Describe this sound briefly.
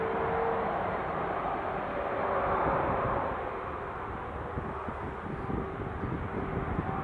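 Jet airliner engines running loud and close, a steady noise with a faint whine.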